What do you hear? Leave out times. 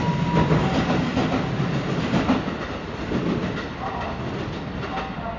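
Electric commuter train running past a station platform.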